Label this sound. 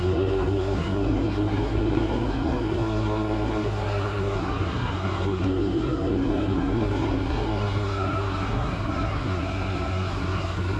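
engine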